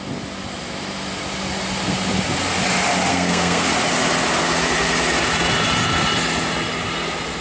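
Networker Turbo diesel multiple unit passing on the main line: its engine hum and wheel-on-rail rush swell to a peak about halfway through and fade as it moves away.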